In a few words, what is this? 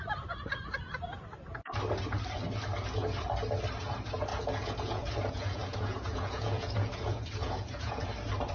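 water tap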